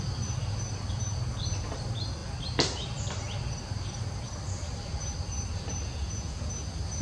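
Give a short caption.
Steady high-pitched insect trilling, one strand pulsing rapidly, over a low rumble.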